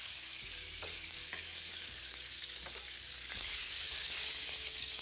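Spiced chicken pieces sizzling in hot oil in a frying pan as they are lifted out with tongs, with a few light clicks of the tongs against the pan. The sizzle gets louder for about a second partway through.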